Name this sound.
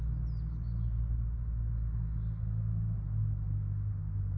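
birds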